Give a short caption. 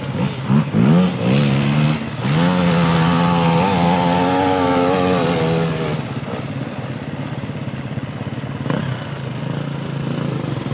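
Several dirt bike engines running and revving, their pitch repeatedly rising and falling as throttles are opened and closed.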